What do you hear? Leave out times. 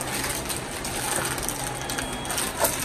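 Packaging being handled and opened by hand: rustling and crinkling of small cardboard blind boxes and the bags inside.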